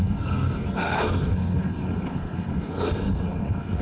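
Insects chirping in a high, steady trill with a faint pulsing chirp underneath. Two short soft noisy puffs come about a second in and again about three seconds in.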